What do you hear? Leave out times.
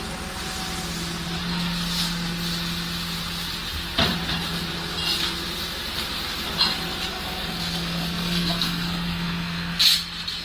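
Rear-loading garbage truck running with a steady hum that swells in stretches, while metal wire roll cages clank and rattle and bags of rubbish rustle as they are tipped into the hopper. The clanks come in scattered knocks.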